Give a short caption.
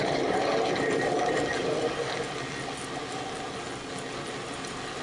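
Shielded metal arc (stick) welding with a 7018 electrode: the arc's steady crackling hiss as a fill pass is run on steel plate.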